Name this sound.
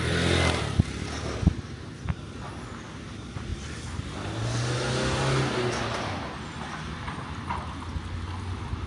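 scooter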